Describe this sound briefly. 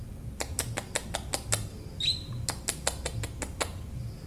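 A young wild-caught male crimson sunbird starting to sing in its cage.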